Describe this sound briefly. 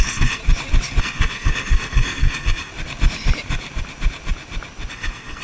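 Icelandic horse's hoofbeats in the tölt on a dirt trail.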